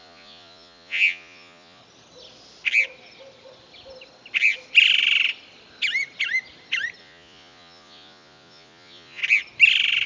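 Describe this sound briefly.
Chalk-browed mockingbird (sabiá-do-campo) singing.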